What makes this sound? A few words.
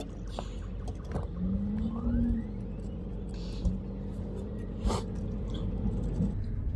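cutters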